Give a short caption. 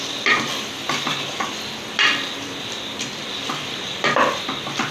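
Wooden spoon stirring raw chicken pieces into masala in a pressure cooker, knocking and scraping against the pot at irregular intervals, over a steady sizzle of frying.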